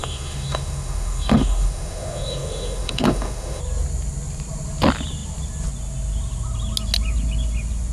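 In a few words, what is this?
objects set down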